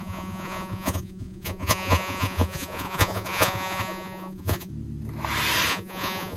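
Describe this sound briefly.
Toy packaging being handled and opened.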